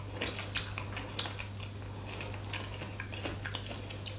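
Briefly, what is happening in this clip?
A person chewing food, with scattered short mouth clicks.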